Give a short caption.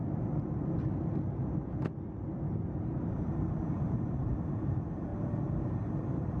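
Airliner cabin noise: a steady, loud low rumble.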